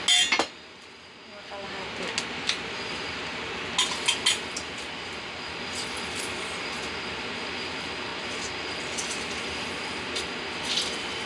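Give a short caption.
A chef's knife knocks a few times on a wooden cutting board while cutting a lemon, over a steady rushing background noise.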